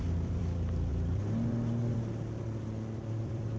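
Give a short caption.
Jet ski engine running under way, with a steady rush of wind and water.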